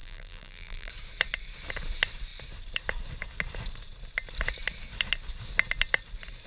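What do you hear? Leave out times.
YT Industries Capra CF enduro mountain bike descending a rough forest trail at speed, heard through an on-board camera: a steady low rumble of tyres and wind, with frequent sharp clicks and rattles from the bike over the bumps.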